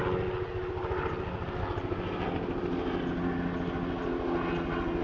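Helicopter flying past: rapid rotor chop under a steady engine drone, its pitch dropping a little after the midpoint as it passes.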